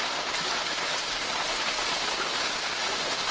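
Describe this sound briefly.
Steady rain falling, an even hiss.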